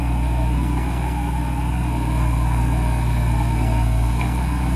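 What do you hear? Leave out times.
Heavy diesel engine running at a steady idle.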